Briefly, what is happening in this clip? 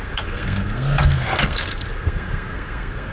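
Scattered light clicks and rattles of small plastic parts as a screwdriver works and the plastic gearbox of a portable suction aspirator is freed and lifted from its housing, over a steady low hum.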